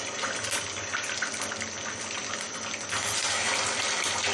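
Suji (semolina) kachoris frying in hot oil in a kadhai: a faint, steady sizzle with small crackling pops. It grows louder about three seconds in, as a second kachori goes into the oil.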